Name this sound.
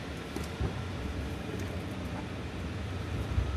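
car interior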